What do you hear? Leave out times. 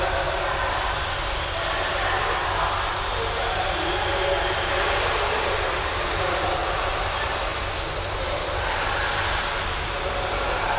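Steady low rumble of background noise in a large hall, with faint far-off voices now and then.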